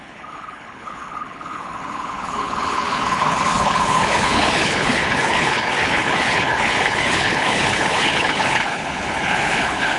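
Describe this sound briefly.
Virgin Trains Class 390 Pendolino electric train approaching and passing at high speed on the 125 mph fast line.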